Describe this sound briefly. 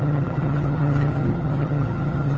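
JR Central Series 85 diesel multiple unit running at speed, heard from the front of the lead car: a steady drone of its Cummins diesel engines and running gear with a low hum. Scattered clicks come from the wheels on the track.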